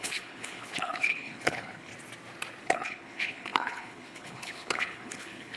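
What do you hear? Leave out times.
A long pickleball rally.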